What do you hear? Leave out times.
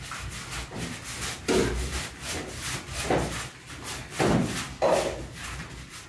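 Paint Racer roller on a long pole rubbed up and down a wall in repeated strokes, with a few louder strokes along the way. The roller is feeding its thick paint slowly.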